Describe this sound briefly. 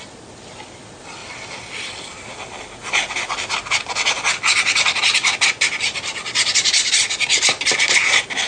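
Applicator tip of a liquid glue bottle scraping and rubbing along the back of a paper strip as glue is spread.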